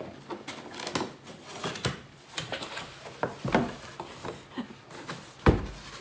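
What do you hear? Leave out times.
Cardboard and styrofoam packaging being handled by hand: rustling, scraping and irregular knocks of box parts against each other and the table.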